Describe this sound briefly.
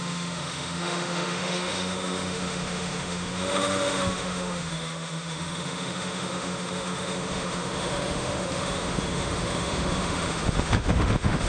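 Quadcopter's electric motors and propellers whirring, heard from its onboard camera.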